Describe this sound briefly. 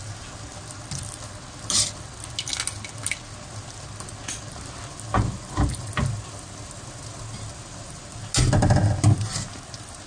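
Broth dripping and splashing as boiled meat is lifted out of a stainless steel stock pot with a ladle and a wire skimmer, with scattered knocks of the utensils against the pot.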